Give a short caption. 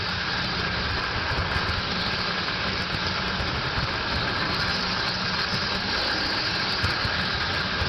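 Electric model train running on three-rail tubular track, heard from a camera car riding the rails: a loud, steady rumble of wheels on the rails with a steady high motor whine.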